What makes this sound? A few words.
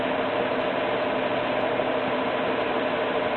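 noise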